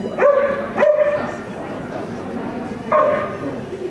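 A border collie barking three times in sharp, high barks, two close together about half a second apart and a third about two seconds later, as it runs an agility course.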